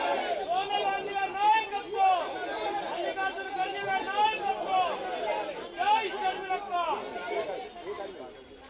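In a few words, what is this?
crowd chatter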